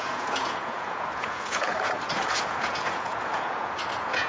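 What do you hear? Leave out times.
Steel back rack frame clanking against the pickup bed as it is lifted and set in place: several sharp metal knocks, some with a brief ring.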